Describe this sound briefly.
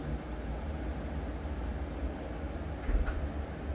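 Steady low outdoor rumble.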